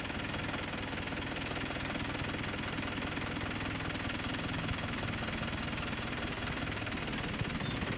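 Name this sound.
ambulance siren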